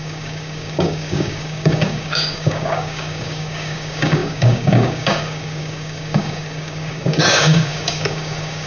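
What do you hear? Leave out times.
Wooden chess pieces knocking and clicking against a wooden board and table as they are moved and handled, in irregular knocks with several sharper ones. A steady low hum runs beneath.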